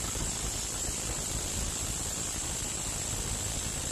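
Cordless 20 V ZISS half-inch impact wrench hammering continuously on a truck wheel's lug nut, a steady loud rattle with a thin high whine over it; the nut is not breaking loose.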